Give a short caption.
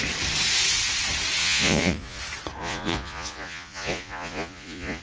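Cardboard boxes and packaging being handled.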